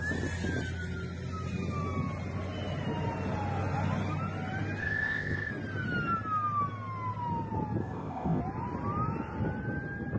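Sirens of airport crash-rescue fire trucks wailing, each slowly rising and falling over a few seconds, two of them overlapping at different pitches. Underneath is the low steady hum of a heavy vehicle engine, which fades out partway through.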